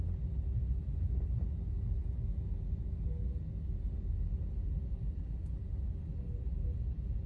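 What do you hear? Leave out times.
Airliner cabin noise during taxi: a loud, steady low rumble from the engines and the rolling aircraft, with a faint steady hum above it.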